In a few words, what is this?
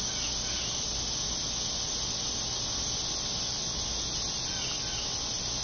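insects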